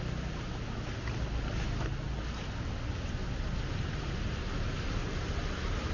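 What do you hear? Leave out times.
Heavy rain pouring down on a flooded city street, a dense steady hiss.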